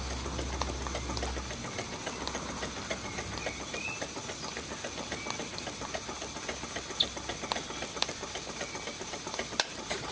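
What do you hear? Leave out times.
Stuart Victoria single-cylinder model mill steam engine running under steam, with a fast, steady mechanical ticking and clatter from its moving parts.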